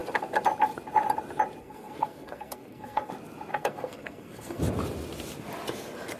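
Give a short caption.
A slotted 22 mm O2 sensor socket and ratchet being fitted onto an upstream oxygen sensor.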